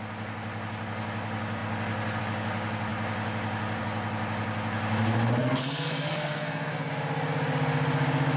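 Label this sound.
diesel locomotive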